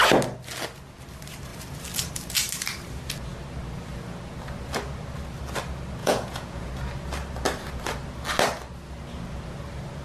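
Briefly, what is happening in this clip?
Inflated plastic bond balloons (bubble-plastic toy balloons) popping one after another.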